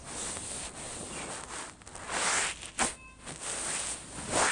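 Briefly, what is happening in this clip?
Irregular rustling and scratching on a terry towel as a baby Indian palm squirrel scrabbles and paws at the cloth, with a few sharp clicks.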